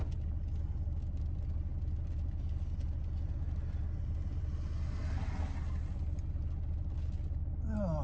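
Steady low rumble of a car running, heard from inside the cabin. About four and a half seconds in, a rushing hiss swells and fades.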